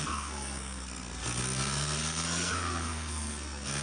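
John Deere tractor's turbocharged diesel engine revved up and let back down in repeated bursts, about three rises and falls. A brief hiss comes as each rev falls away: the turbo's whistle on throttle lift, which is being tested.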